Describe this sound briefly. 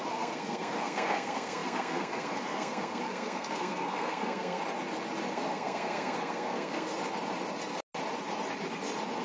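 Kochi Metro train (Alstom Metropolis coach) heard from inside the carriage as it runs along the elevated track: a steady rumble and rush of running noise.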